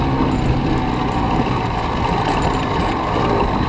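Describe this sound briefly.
Yamaha TDR 125's two-stroke single-cylinder engine running as the bike is ridden over dirt field tracks.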